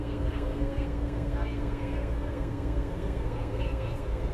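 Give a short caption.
Cabin noise of a Manila MRT light rail train under way: a steady low rumble.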